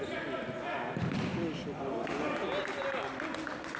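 Sounds of an indoor futsal game: the ball being kicked and bouncing, with a heavy thud about a second in. Short squeaks from players' shoes on the wooden court come several times in the second half, and players' voices call out across the hall.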